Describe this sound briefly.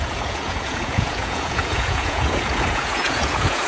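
Shallow meadow stream rushing and gurgling over stones in its channel, a steady wash of water, with wind gusting on the microphone underneath.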